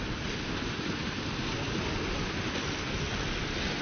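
Steady rushing noise of ocean surf churning against the foot of a rocky sea cliff, mixed with wind rumble.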